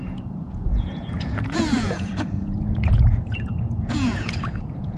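Legs wading through knee-deep lake water: a sloshing swish about two seconds in and again about four seconds in, with trickling and gurgling water between steps.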